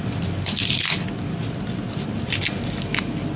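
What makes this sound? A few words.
lettuce tearing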